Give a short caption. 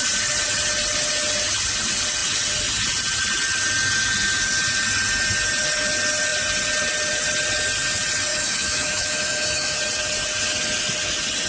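Trapom Pro handheld brushless-motor vacuum pump sucking the air out of a vacuum storage bag through its valve.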